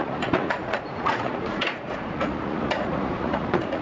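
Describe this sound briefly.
Steady street traffic noise.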